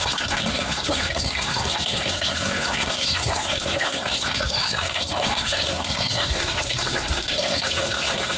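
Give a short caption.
Steady running and splashing of water in a koi pond that feeds an aquaponics system.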